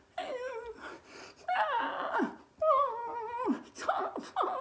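A man's wordless voice: a string of drawn-out, wavering cries that slide up and down in pitch, several ending in a falling glide, with short breaks between them.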